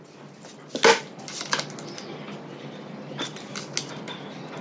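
A sharp click about half a second in, followed by lighter clicks and faint scraping, as a tape measure and pencil are handled against a wooden cabinet door. A few more small clicks come near the end.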